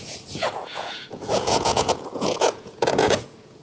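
Tensioning strap on a hard-shell roof-top tent being pulled tight, the webbing rasping through its fitting in a run of quick pulls, the last and loudest about three seconds in.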